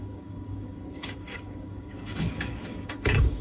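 Light clicks from handling the plastic drill parts, with one sharp knock about three seconds in as the teal plastic housing half of the Makita drill is set down on the tabletop.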